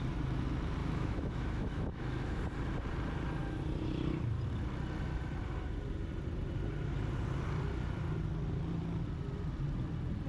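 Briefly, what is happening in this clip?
A motorcycle engine runs steadily as the bike rides along a road, over road and wind noise, with a few brief dips in the sound.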